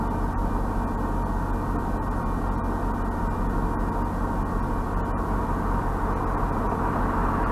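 Steady, muffled engine hum heard from inside a parked vehicle, with a slight swell about seven seconds in.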